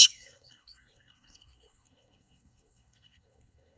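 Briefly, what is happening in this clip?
Black francolin (black partridge) calling.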